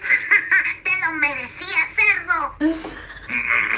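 Voices laughing and talking, with a short brighter burst of laughter near the end.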